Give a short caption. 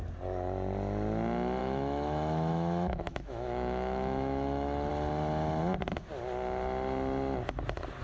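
Exhaust of a Ford Focus RS MK3's 2.3-litre turbocharged four-cylinder, heard from behind the rear bumper under hard acceleration: the engine pitch climbs through several gears, with a sharp crack at the gear changes.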